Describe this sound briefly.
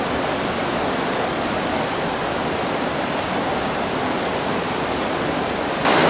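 Steady rush of a mountain river flowing through the town.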